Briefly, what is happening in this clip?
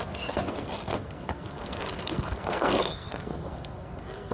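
Clear plastic wrapping on boxed sarees crinkling and rustling as the boxes are handled, in irregular crackles.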